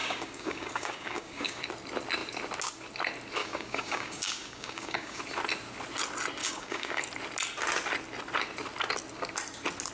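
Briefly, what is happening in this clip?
Close-miked eating: crunchy fried chicken wings being bitten and chewed, a steady run of irregular crunches, crackles and wet mouth clicks.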